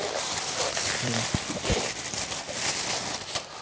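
Crinkling, rustling handling noise with many fine clicks, from food being handled on the counter, with two dull knocks around the middle and a brief low murmur just over a second in.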